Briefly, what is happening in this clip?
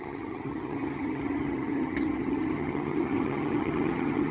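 Mack LEU garbage truck's natural-gas engine running as it pulls up.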